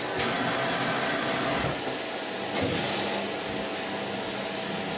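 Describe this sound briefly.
Vacuum cleaner running steadily with a thin whine, while the wand and nozzle knock and bump repeatedly as the floor is vacuumed.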